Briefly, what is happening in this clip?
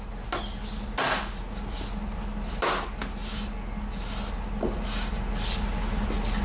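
Sharp plastic knocks and clicks as the rear light cluster is pressed and tapped home into the car body.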